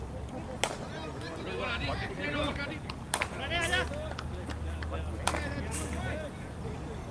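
Voices of cricket players talking and calling across an open field, with three sharp clicks about one, three and a half and five and a half seconds in. A low rumble sits under the voices in the second half.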